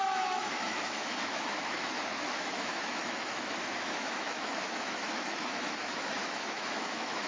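Train 18 electric multiple unit trainset running past: its horn ends with a slight drop in pitch about half a second in. After that comes a loud, steady rushing noise of the train passing.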